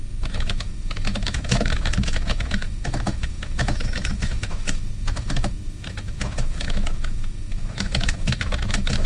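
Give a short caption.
Fast, continuous typing on a computer keyboard at around 50 to 56 words a minute, a dense run of irregular key clicks, over a steady low hum.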